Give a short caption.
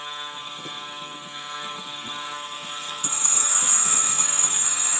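Electric bench grinder switching on and running with a steady motor hum.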